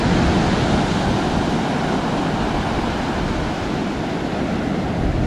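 Ocean surf rushing loudly and steadily, starting abruptly just after the start.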